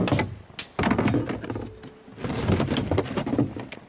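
Split firewood logs clunking and a plastic milk crate scraping and bumping as the loaded crate is dragged and lifted out of an ATV's cargo bed, in three rough stretches of knocking and scraping with a sharp knock near the end.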